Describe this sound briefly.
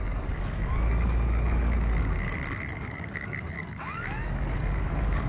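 The brushless electric motor and propeller of an E-flite Turbo Timber Evolution RC plane whirring as it taxis on the ground, the pitch sweeping up with short bursts of throttle a few times, over a low rumble.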